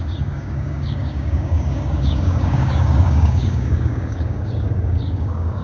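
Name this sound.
car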